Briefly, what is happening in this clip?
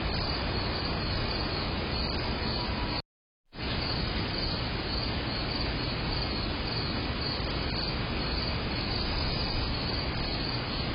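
Crickets chirping steadily and faintly at night over the steady hiss of a Blink XT2 security camera's microphone.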